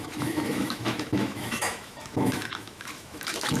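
Plastic spray bottles being handled as their trigger spray tops are screwed on: scattered plastic clicks and knocks, the two loudest about a second and a half and two and a half seconds in.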